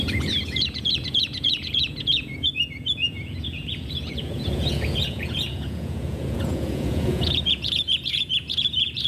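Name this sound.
bulbul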